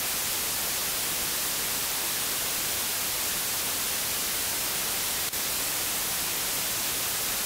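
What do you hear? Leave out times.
Loud, steady static hiss filling the audio track, unchanging throughout, with no match sounds heard through it.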